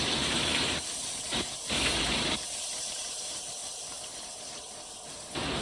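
Breaded fish pieces frying in hot oil in a pan, a steady sizzle with louder spells of sizzling in the first second, briefly around two seconds in, and near the end as the pieces are turned in the pan.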